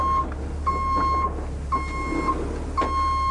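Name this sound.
reverse alarm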